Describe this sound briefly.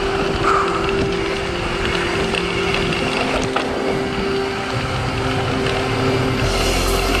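Mountain bike rolling fast over a rough dirt trail, heard through the action camera's microphone: steady wind rush and the rattle of the bike over bumps.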